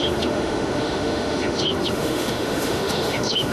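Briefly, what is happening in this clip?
Guanaco alarm calls.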